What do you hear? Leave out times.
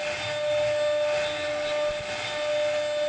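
CNC router spindle cutting wood with a straight bit: a steady high whine over the rough hiss of the bit chipping through the wood.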